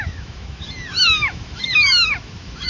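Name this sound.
kitten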